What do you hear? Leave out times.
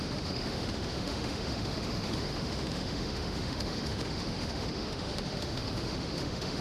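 Mooney light airplane's piston engine and rushing airflow picked up by a camera mounted outside at the tail tiedown, mostly wind noise.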